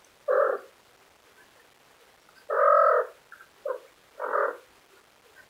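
Cat meowing: five short mews, the second longest and loudest, the last one faint.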